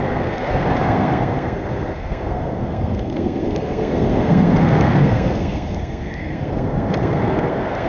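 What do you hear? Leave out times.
Wind rushing over the camera microphone from the airflow of a tandem paraglider in flight. It is a loud, deep buffeting that surges and eases irregularly.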